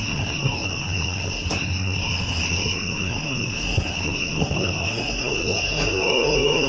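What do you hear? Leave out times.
Steady, high-pitched chirring of crickets, unbroken, over a low rumble with a few faint clicks.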